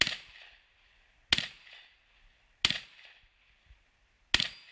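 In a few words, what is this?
shotgun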